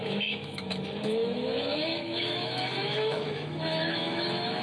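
Two Chevrolet Corvettes' V8 engines accelerating hard from a standstill, the engine note climbing and dropping back at each of several gear changes, with a short sharp burst about half a second in.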